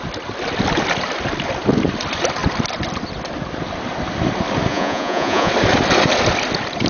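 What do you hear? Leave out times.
Small sea waves washing in and out over rocks and pebbles in shallow water, with a fine crackle of water running among the stones.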